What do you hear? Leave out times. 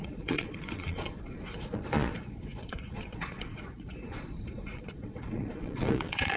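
Scattered light taps, clicks and rustles of small paperboard pen boxes and metal eyeliner pens being handled and set down on a countertop.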